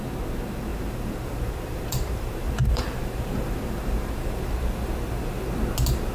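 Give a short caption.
A few scattered computer mouse clicks while spreadsheet columns are being selected.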